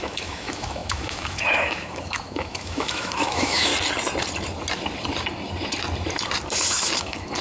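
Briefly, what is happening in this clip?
Several people chewing and biting into braised spicy chicken and chewy baby octopus, with frequent small clicks of chopsticks against bowls and a few louder wet mouth sounds.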